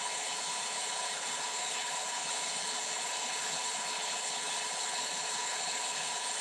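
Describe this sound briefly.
Electric air pump running steadily, inflating an inflatable, with an even, high motor whine that does not change.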